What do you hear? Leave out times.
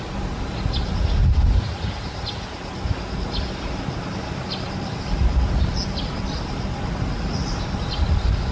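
Outdoor ambience with faint, short high chirps scattered throughout and a few brief low rumbles.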